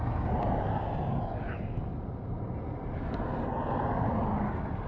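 Cars passing on a highway, their tyre and engine noise swelling and fading twice.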